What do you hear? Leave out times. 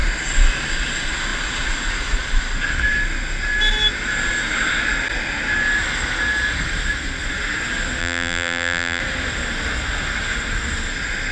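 Dubbed airport ramp ambience: a steady jet engine whine over a low rumble.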